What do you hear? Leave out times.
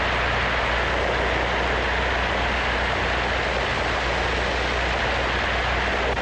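Cessna 152's four-cylinder Lycoming O-235 engine and propeller droning steadily in cruise flight, heard from inside the cockpit.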